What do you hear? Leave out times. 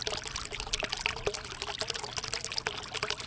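Small water fountain trickling and splashing steadily into its basin, with two instant dropouts.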